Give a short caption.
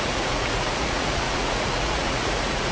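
Steady rush of water pouring through a badly leaking canal lock.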